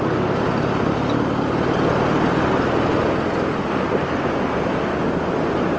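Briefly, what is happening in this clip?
Harley-Davidson Iron 883 Sportster's 883 cc air-cooled V-twin running at a steady cruise, mixed with steady wind and road rush, heard through a lavalier mic inside the rider's helmet.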